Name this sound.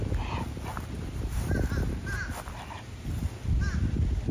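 bird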